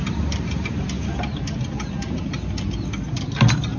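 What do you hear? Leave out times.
Light metallic clicks and ticks from a tractor differential's crown wheel and case being handled.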